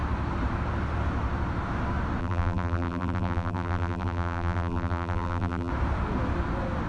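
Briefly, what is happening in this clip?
Steady, loud background rumble with no clear events in it.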